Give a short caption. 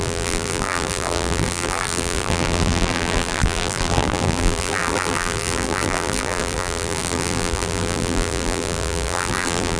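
A pen scratching across a sheet of paper in many short, quick sketching strokes.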